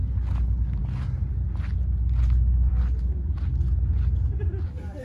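Footsteps walking on pavement, in a steady series, under a strong low rumble of wind on the microphone; a voice briefly comes in near the end.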